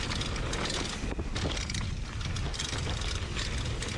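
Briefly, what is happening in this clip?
Mountain bike riding fast down a dirt singletrack: tyres on dirt and a steady clatter of small clicks and rattles from the bike, under heavy wind rumble on the camera microphone.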